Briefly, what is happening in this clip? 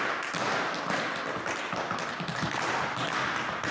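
Tap shoes striking a hardwood floor, several dancers tapping at once: a dense, unbroken clatter of sharp taps and heavier heel thuds.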